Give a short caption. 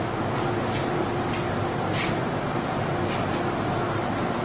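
Subway train standing at a station platform with its doors open: a steady hum from the car's equipment over station ambience, with a few faint clicks.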